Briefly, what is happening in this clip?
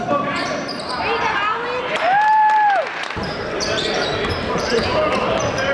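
Indoor basketball game sound in a gym: spectators' voices and calls, and a basketball bouncing on the hardwood court. The sound breaks off and changes abruptly several times as one game clip cuts to the next.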